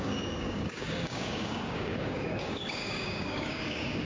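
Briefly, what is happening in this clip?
Badminton doubles rally in a sports hall: rackets striking the shuttlecock and shoes squeaking on the wooden court, over steady hall noise with voices.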